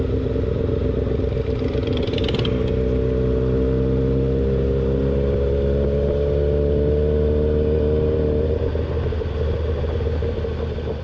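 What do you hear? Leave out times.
Kawasaki ZX-6R inline-four running at a steady cruise, heard from the rider's seat.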